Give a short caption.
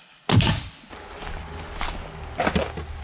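DeWalt pneumatic coil nailer firing nails into a pine trim board.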